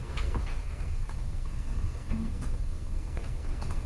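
Scattered light clicks and ticks at irregular intervals over a steady low hum.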